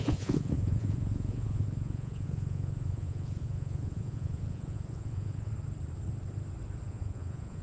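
Steady low rumble like a motor running, with a thin steady high-pitched tone above it; a brief burst of rustling and knocks in the first second.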